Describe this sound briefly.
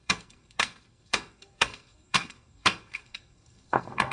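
Hammer blows on a steel bar driven down into a catalytic converter, breaking up its clogged, failed core.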